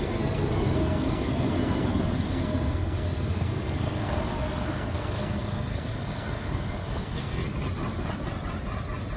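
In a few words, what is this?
freight train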